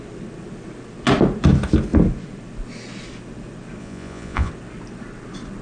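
Sharp clicks and knocks of a graphics card being handled out of a desktop PC case: a quick run of them a little over a second in, then one fainter knock later.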